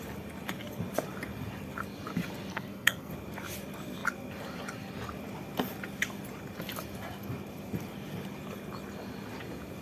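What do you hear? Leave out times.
Close-up eating sounds: a person chewing luchi (puffy fried flatbread) with chilli chicken eaten by hand, with scattered short wet mouth clicks and smacks. A faint steady hum lies underneath.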